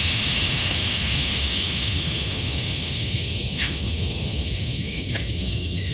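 Thick urad dal and rice batter sizzling in hot coconut oil in a cast uruli as it is poured in and pressed flat; the hiss slowly dies down, with a few light taps from the saucepan against the batter in the second half.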